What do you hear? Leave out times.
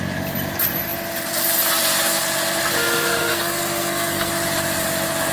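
Green Climber LV600 remote-controlled slope mower running steadily under load, its engine and forestry mulcher head shredding dense brush.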